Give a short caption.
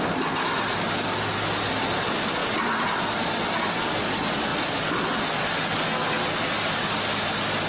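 Industrial sawmill saw cutting lengthwise through a log as spiked feed rollers push it past the blade, a steady noisy running sound.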